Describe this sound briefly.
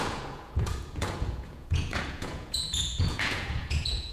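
A squash rally: the ball cracks off the rackets and smacks against the walls at an irregular pace, each hit ringing briefly in the court.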